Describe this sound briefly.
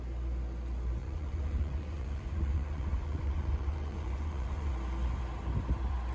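Diesel engines of snowplow dump trucks running on a snowy street, a steady low hum.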